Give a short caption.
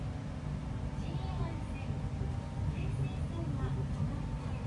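Nippori-Toneri Liner rubber-tyred automated guideway train running, heard from on board: a steady low rumble of tyres on the concrete guideway, with faint motor whine tones slowly shifting in pitch.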